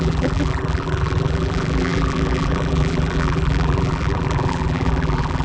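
Yamaha R15's single-cylinder engine running steadily at low speed as the motorcycle climbs a rough stone-paved track.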